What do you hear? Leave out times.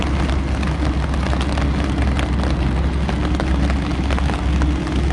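Wind rumbling on the microphone outdoors, a steady low buffeting with scattered small ticks through it.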